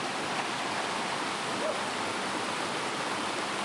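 Mountain stream rushing over boulders in white-water rapids, a steady, even rush of water.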